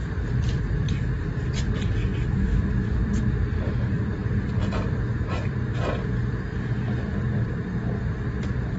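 Steady low hum in the background, with scattered short clicks and scrapes as a thin knife works a catfish on a plastic cutting board to skin it.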